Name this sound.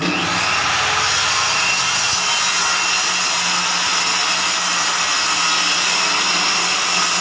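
circular saw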